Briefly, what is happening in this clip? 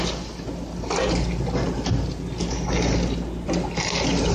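Chicken stock being poured from a pot through a fine stainless-steel mesh strainer into a stockpot.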